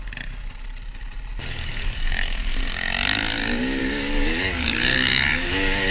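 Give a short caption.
KTM 300 XC-W two-stroke dirt bike engine revving up and down repeatedly as it is ridden along a trail.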